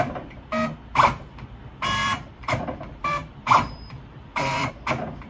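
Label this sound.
stepper motor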